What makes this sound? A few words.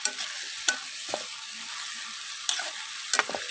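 wok stirring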